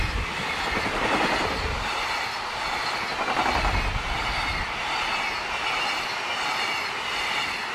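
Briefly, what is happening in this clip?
Electric-locomotive-hauled JR Freight container train passing close by. A steady high tone grows as it approaches.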